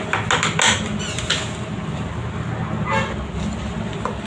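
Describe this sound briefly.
Scattered clicks and taps of a screwdriver on the terminal screws of a single-phase prepaid electricity meter, and of its clear plastic terminal cover being handled and fitted, over a low steady hum.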